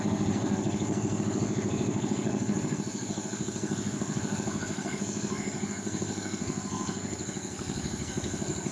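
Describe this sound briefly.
Bandsaw mill running steadily while sawing a sengon log: a constant engine drone with a fine, rapid pulse, and a steady high whine above it.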